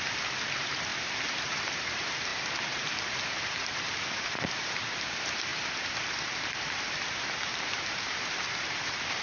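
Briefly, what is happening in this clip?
Steady, even hiss of the tropical forest surroundings.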